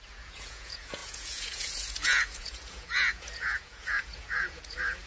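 Red-wattled lapwing calling: a run of about six short, sharp notes, roughly two a second, starting a little before halfway through, the first the loudest. A low steady rumble lies beneath.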